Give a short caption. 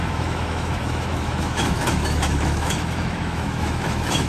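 John Deere 5310 tractor's three-cylinder diesel engine running steadily as the tractor drives slowly.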